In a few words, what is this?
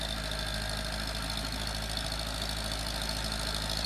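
tractor engine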